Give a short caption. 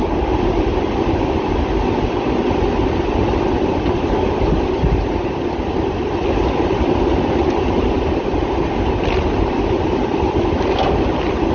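Steady rumble and hiss of a car driving slowly over rain-soaked streets, heard from inside the car, with rain on the road and a few faint clicks.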